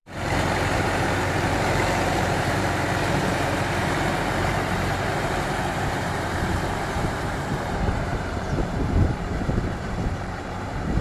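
Farm tractor's diesel engine running steadily while it pulls a rotary tiller through a flooded rice paddy, puddling the mud. The sound grows less even in the second half as the tractor moves off.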